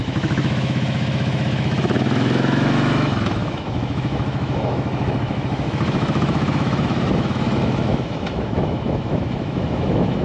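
Motorcycle engine pulling away: it revs up, drops briefly at a gear change about three and a half seconds in, then runs steadily at road speed with a rush of wind over the microphone.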